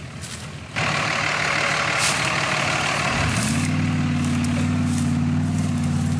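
Diesel pickup truck engine working hard close by as the truck pushes through a mud hole: it gets suddenly louder about a second in, then settles into a steady high-revving drone from about three and a half seconds.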